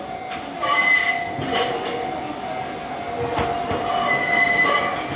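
Enoden 1500-series electric train running into the station, its wheels squealing in high tones about half a second in and again near the end, over a steady tone that stops about three and a half seconds in.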